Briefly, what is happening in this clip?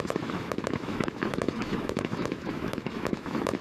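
Fireworks display.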